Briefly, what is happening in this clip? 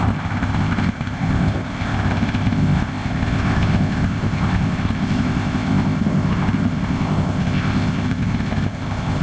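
Sikorsky S-92 search-and-rescue helicopter running on the ground with its rotors turning: its twin turbine engines and rotors make a steady, loud sound with a hum of fixed tones.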